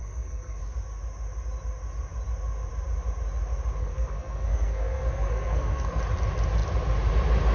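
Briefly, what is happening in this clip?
Diesel locomotives of an approaching Norfolk Southern intermodal train, a low rumble growing steadily louder as the train nears. A steady high insect buzz runs underneath.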